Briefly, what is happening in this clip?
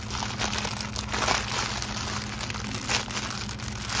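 Thin plastic bags of diamond-painting drills crinkling as they are handled, with a few sharper crackles.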